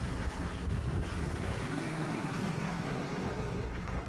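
Pickup truck driving away slowly across a paved lot: steady engine and tyre noise, with a faint low hum in the middle.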